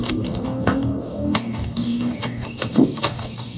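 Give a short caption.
Scattered sharp clicks and light taps as hands handle the plastic and metal parts of an Echo SRM-210 string trimmer at its throttle handle.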